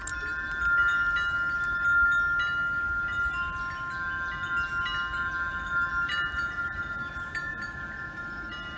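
Wind chimes ringing: several long, overlapping tones with light tinkling strikes, swelling about half a second in and again about one and a half seconds in.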